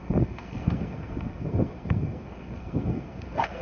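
Wind buffeting a camcorder microphone in irregular low gusts, with two sharp clicks close together near the end.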